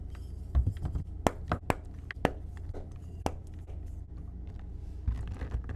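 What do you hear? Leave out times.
Gym chalk blocks being handled in a clear bowl.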